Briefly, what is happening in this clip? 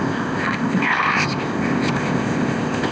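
Boxer dogs wrestling in play.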